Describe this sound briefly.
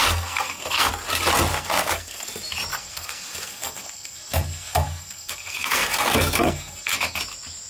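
A shovel scraping and knocking against dirt and rubble on an earth floor, in irregular strokes, over a steady high chirring of insects.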